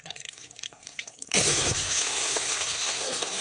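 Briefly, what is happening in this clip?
Hot mustard oil in a kadhai ticking and crackling faintly.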